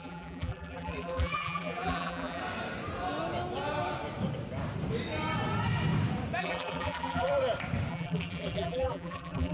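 A basketball being dribbled on a hardwood gym floor, with repeated bounces and on-court sounds under the unintelligible chatter and calls of spectators and players, echoing in a large gymnasium.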